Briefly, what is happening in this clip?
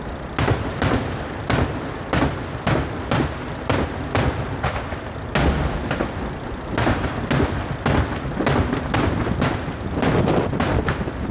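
Daytime fireworks.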